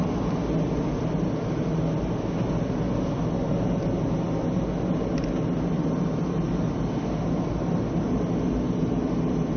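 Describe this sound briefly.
Steady cabin noise of a car driving on an expressway, heard from inside: an even low drone of road and engine noise with no change in level.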